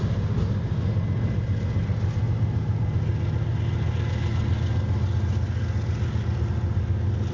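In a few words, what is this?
freight train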